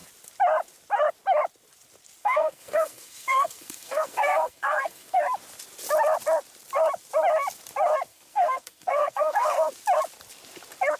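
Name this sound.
beagle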